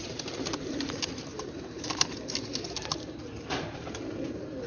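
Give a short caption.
Several domestic pigeons cooing continuously, with scattered brief scuffs and rustles as the birds shift about.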